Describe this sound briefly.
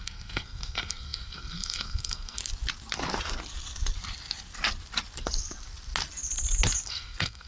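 Small open twig fire crackling.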